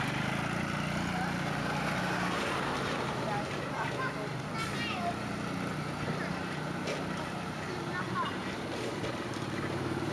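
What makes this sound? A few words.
motorbike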